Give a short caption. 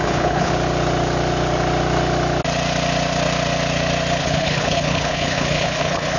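Small engine-driven water pump running steadily.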